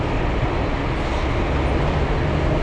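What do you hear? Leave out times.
Steady city traffic noise and wind rush heard from a moving bicycle.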